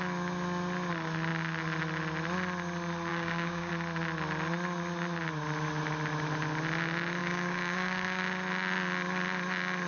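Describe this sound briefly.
Quadcopter's electric motors and propellers running in flight, a steady multi-toned whine that dips and rises in pitch with the throttle.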